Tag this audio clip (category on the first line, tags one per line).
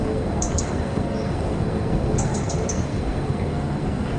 Soundscapes > Urban
ambience
birds